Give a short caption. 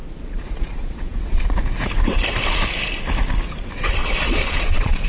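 Big blue catfish thrashing and splashing at the water's surface beside a boat as it is hauled in on a jug line, with a few dull knocks.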